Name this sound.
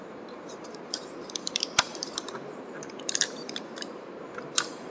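clicks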